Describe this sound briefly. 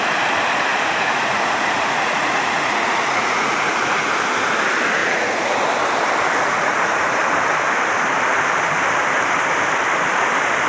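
Muddy floodwater rushing over rock ledges in a stream running in spate after heavy rain.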